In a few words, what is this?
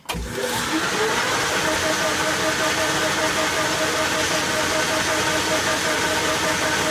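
lathe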